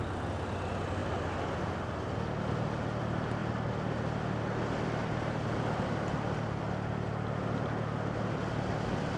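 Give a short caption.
Motorcycle engine running steadily while riding, with wind and road noise.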